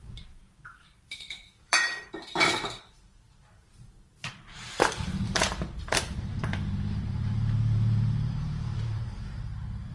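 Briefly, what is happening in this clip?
Kitchen handling sounds: a string of irregular knocks and clinks as a plastic colander and bowl are moved about.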